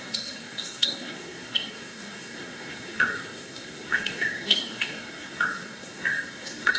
We took our tiny Eriba on the North Coast (of Scotland) 500 and holed up here for the night. It was raining really hard but I braved the wet to go for my late night pee in the campsite loos. It was deserted and as I stood there I was entertained by the tune being played in the very slow filling cistern: drip, driplet, drippity, drip, drip. It was great and a big contrast to the wild lashing rain outside. I used my iPhone 5 to record this mono track
Achnasheen, UK, 5 May 2016, 23:20